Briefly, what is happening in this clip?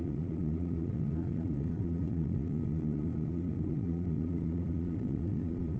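Steady low roar of a Boeing 737's engines and rushing air, heard inside the cabin on the landing approach.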